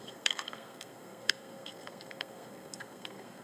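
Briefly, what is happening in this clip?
Flat-bladed screwdriver working a rubber anti-vibration damper into the plastic gimbal mount of a Typhoon Q500 camera: faint scattered clicks and scratches.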